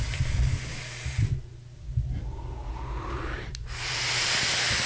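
Drawing hard on a vape: a long airy hiss of air pulled through the device that cuts off abruptly about a second in, quieter breathing, then a second long draw from about three and a half seconds in that also stops sharply.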